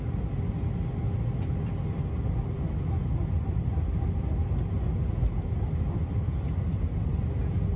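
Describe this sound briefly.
Steady low rumble of an airliner's cabin noise, the engines and rushing air heard from inside the passenger cabin, with a faint steady hum over it.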